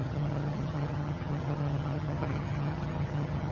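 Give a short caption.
Pool pump motor running with a steady hum as water flows through the filter's multiport valve and out the backwash hose during a filter backwash.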